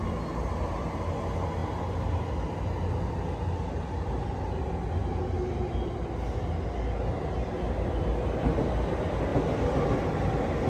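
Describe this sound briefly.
Electric commuter trains in a station.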